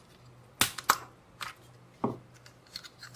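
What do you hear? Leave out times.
Plastic shell of an Apple AirPods charging case, already cut around its ring, cracking and snapping as it is pried with a metal blade and pulled apart by hand. Several sharp cracks.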